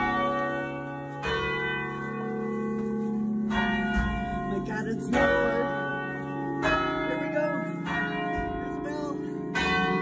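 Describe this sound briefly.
Church bells in the tower, heard up close and loud, playing a tune.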